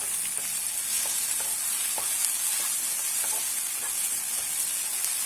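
Onions, green chillies and curry leaves sizzling in hot oil in a nonstick kadai, stirred with a wooden spatula that gives light scraping ticks. About five seconds in, the sizzle suddenly drops quieter.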